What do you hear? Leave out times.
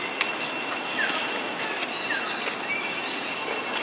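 Outdoor ambience: a steady hiss-like background with a faint, steady high whine, and scattered short bird chirps.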